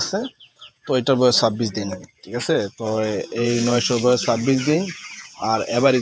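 A flock of broiler chickens about 25 days old, clucking and calling in a poultry shed, with high chirping from many birds around the middle.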